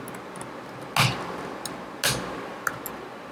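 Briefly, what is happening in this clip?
Typing on a computer keyboard: irregular light key clicks, with four sharper, louder key strikes spread through.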